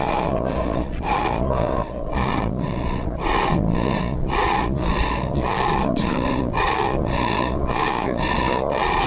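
A man breathing hard while running, loud panting breaths coming evenly about twice a second, over a steady low rumble.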